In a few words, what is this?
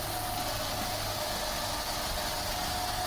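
air compressor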